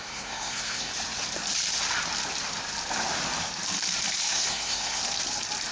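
Asian elephant spraying water from its trunk over its back, the water splattering down onto its body and the wet concrete: a short splash about one and a half seconds in and a longer one about three and a half seconds in.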